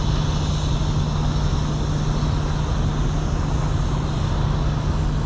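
Steady rushing of river current, with a constant low hum underneath.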